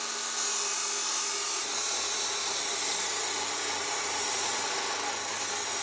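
Black & Decker Professional abrasive chop saw cutting through a metal bar: the motor and cut-off wheel make a steady grinding whine as the wheel bites into the metal.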